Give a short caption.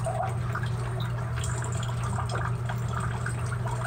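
Rain falling and dripping onto a concrete yard, a steady patter with many small drips.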